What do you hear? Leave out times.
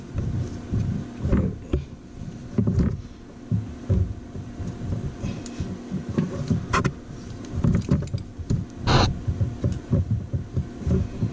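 Hands and tools working on a Subaru WRX STI's engine belt drive: irregular knocks, clicks and rubbing as the crank pulley is turned to draw the rear-side drive belt onto the A/C compressor pulley with a belt guide.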